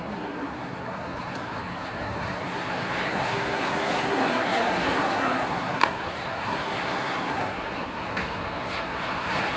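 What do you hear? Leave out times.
Roadside passing noise as a bunch of racing cyclists goes by, mixed with motor-vehicle noise. It swells and fades several times.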